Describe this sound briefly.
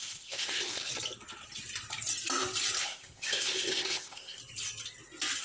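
Rice and water poured in several pours from a steel vessel into a steel pot of hot water, splashing.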